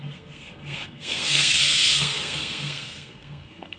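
A hissing rush of noise that swells about a second in, peaks, and fades away over roughly two seconds.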